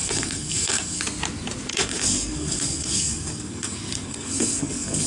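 Irregular plastic clicks and taps as hands press the rear grille cover onto a Fantom İkoncan bagless vacuum cleaner's plastic body, the cover not snapping fully into place. The sharpest click comes about two seconds in.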